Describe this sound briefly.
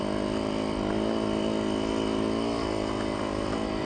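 Yamaha YZ dirt bike engine running under load as it is ridden, its note rising and falling with the throttle.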